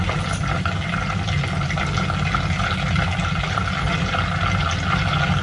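Steady soft hiss of butter melting and beginning to sizzle in a saucepan over a lit gas burner.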